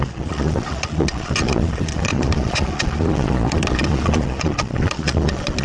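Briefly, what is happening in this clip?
Wind buffeting the camera microphone while an electric mountain bike rolls along dry dirt singletrack: tyre noise on the dirt with frequent clicks and knocks from the bike going over bumps.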